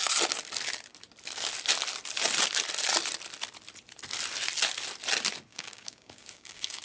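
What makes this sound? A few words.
card wrapper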